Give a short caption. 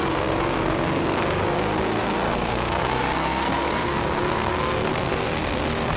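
Go-kart engine heard from on board the kart, running hard, its pitch climbing on the straights and dropping back into the corners, over and over.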